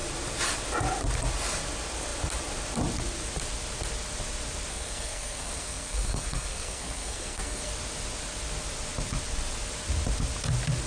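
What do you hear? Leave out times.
Scattered computer mouse clicks and light knocks on a desk, some clustered into short groups, over a faint steady electrical hum.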